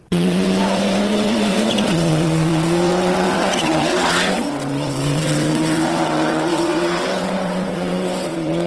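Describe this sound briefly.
Rally car engines running hard at high revs on a gravel stage, the engine note rising, falling and holding in pitch.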